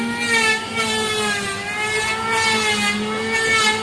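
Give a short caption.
Small engine running with a high whine.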